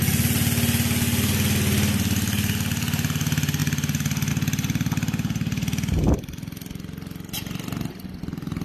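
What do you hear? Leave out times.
Doodle Bug motor scooter's small single-cylinder engine running and revving as the newly built scooter pulls away on its first test ride.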